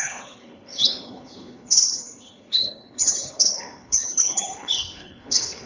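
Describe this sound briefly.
Caged crimson sunbird (konin) singing a fast run of short, sharp, high chirps, some falling in pitch. These are flowerpecker (cabean) phrases the bird has learned: its 'cabean shots'.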